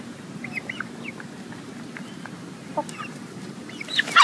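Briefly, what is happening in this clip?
Backyard hens clucking and giving short high chirps as they forage, over a steady low hum.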